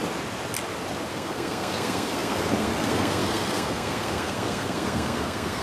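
Sea surf washing steadily against a rocky shoreline, with one brief click about a second in.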